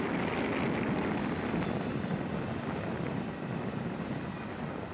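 Double-stack intermodal freight train's well cars rolling past on the rails: a steady rumble of wheels and cars that eases slightly toward the end.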